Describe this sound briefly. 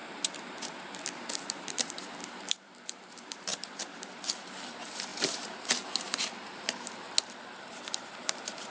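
Red pen-style box cutter slitting the packing tape on a cardboard shipping box, with many sharp, irregular clicks and crackles of tape and cardboard as it is cut and handled.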